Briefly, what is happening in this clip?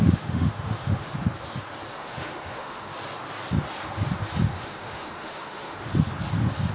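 Blackboard duster wiping chalk off a chalkboard in quick back-and-forth strokes: a steady rubbing scrape, with dull low bumps now and then.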